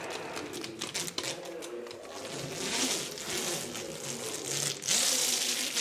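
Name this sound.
paint roller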